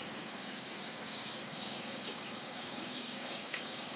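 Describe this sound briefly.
Steady chorus of insects, a continuous high-pitched hiss-like drone.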